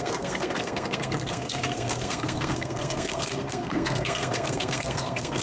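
Close-miked eating sounds: wet chewing with rapid small clicks, and fingers squishing rice into a yellow curry.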